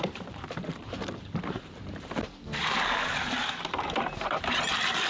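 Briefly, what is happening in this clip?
Water splashing and sloshing in a plastic bucket as it is dipped and carried.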